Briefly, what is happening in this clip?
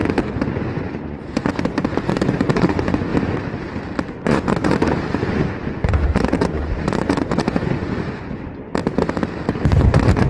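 Aerial fireworks display: a rapid, near-continuous run of shell bursts, bangs and crackling.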